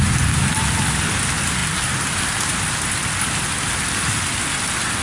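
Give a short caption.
Thunderstorm: steady rain falling.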